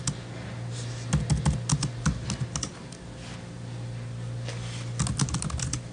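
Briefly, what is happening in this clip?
Typing on a computer keyboard: three short runs of keystrokes entering terminal commands, over a low steady hum.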